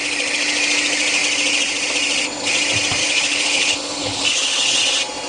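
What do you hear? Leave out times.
Electric hand mixer on its stand running, its beaters creaming butter and ground sugar in a stainless steel bowl: a steady motor whine with the beaters churning.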